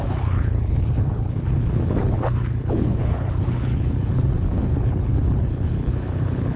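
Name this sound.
scooter engine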